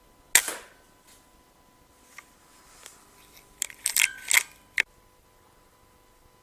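A single sharp report from a 12 ft-lb .22 HW100KT PCP air rifle firing, about half a second in. About three seconds later comes a quick run of metallic clicks and clacks as the rifle's sidelever is worked to load the next pellet.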